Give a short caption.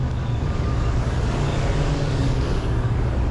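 Steady low rumble of a car driving on city streets, with surrounding traffic noise.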